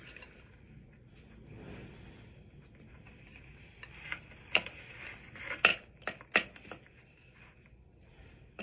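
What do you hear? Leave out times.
A spoon stirring thick, dough-like homemade slime in a glass bowl.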